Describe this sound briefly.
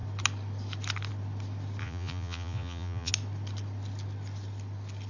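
Sharp plastic clicks from handling a Honda smart key fob.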